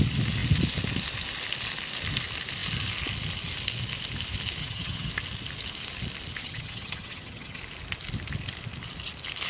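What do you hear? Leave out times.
Chicken gizzards sizzling in a hot pan: a steady hiss.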